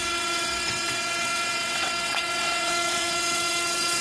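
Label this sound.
DC motor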